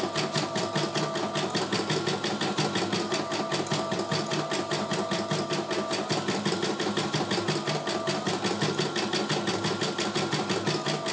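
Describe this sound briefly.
CNY E900 computerized embroidery machine stitching a design, a fast even run of needle strokes over a steady motor hum.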